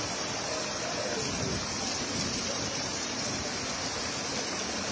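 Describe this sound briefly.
Floodwater rushing across a street: a steady, loud, unbroken noise of fast-flowing water from creeks that have overflowed after heavy rain.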